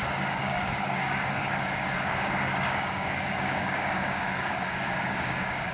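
Diesel engine of a Massey Ferguson 375 tractor pulling a plough, a steady drone from a distance. The drone fades near the end as the tractor moves off down the field.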